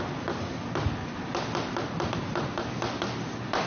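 Chalk striking and tapping against a blackboard as formula symbols are written: a quick, irregular series of about fifteen sharp taps.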